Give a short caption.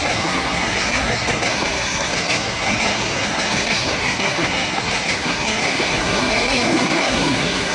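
WAP-7 electric locomotive's air horn sounding in several long blasts as it runs through the station with the Rajdhani Express.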